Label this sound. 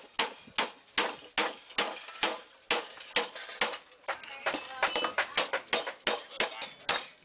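hammer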